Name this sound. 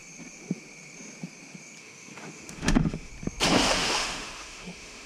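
splash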